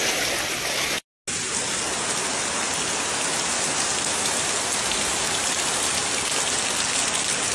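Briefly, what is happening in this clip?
Heavy rain falling on floodwater, a steady hiss with faint pattering drops.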